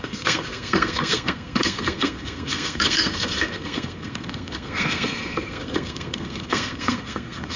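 Hard plastic clicking and rubbing from an MC4 solar cable connector being handled and its cap nut run up onto the housing. A sharp click right at the start and another about half a second in, then lighter clicks and rubbing.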